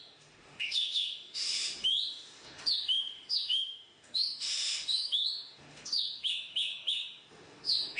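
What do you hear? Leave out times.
Golden-fronted leafbird singing to call its flock.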